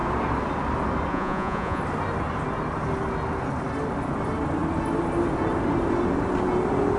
Toompuiestee, Tallinn, Estonia - Sümfoonia for an underpass